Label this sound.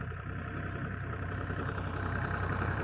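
tractor engine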